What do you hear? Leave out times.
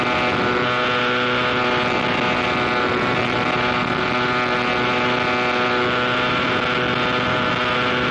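Aircraft engine running steadily, a droning tone with strong overtones, whose pitch shifts several times as the aircraft flies.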